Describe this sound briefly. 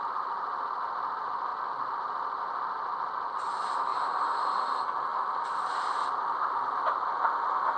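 Sound decoder in a Piko H0 model of a class 106 diesel shunter, playing its recorded diesel engine idling steadily through the model's small speaker.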